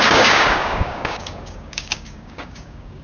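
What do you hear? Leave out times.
Pistol fired in quick pairs and short strings during a practical shooting course of fire.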